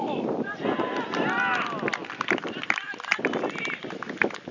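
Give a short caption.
Footballers and onlookers shouting and calling out across an open pitch.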